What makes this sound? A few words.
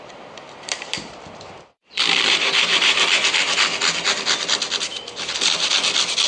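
handsaw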